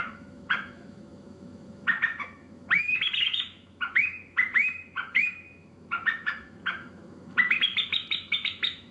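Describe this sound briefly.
Small tin blackbird call being played to imitate a common blackbird.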